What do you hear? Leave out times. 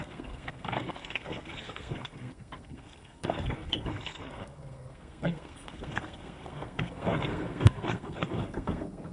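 Irregular clicks, knocks and rattles of handling, with one sharper knock.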